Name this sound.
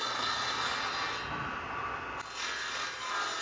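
circular saw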